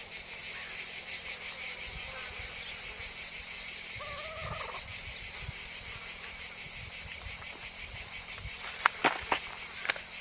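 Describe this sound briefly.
Steady high-pitched insect chorus, a fast even buzz.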